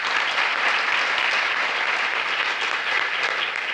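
Audience applauding at the end of a talk. The dense applause thins out after about three seconds into a few scattered separate claps.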